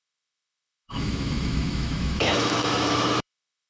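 A slowed-down recording of the final k of the spoken syllable 'bek': faint hiss during the closure before the consonant, then a sharp release burst of the k about halfway through, trailing off in breathy noise that cuts off suddenly.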